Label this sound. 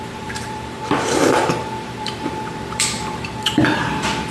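spoon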